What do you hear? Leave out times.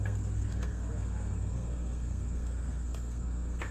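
Trading cards and plastic card sleeves being handled, making a few faint clicks over a steady low hum and a thin high whine.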